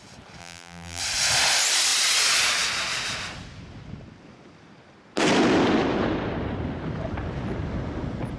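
Zink Bombenrakete 910 F4 firework rocket: a loud rushing hiss of the rocket motor as it climbs, lasting about two and a half seconds and fading out, then a single loud bang as the shell bursts, followed by a long rumbling echo.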